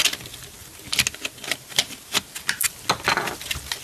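Light, irregular clicks and taps of hard plastic as the back cover of a Mercedes W163 overhead console is handled and pressed onto its housing, about a dozen separate clicks spread over a few seconds.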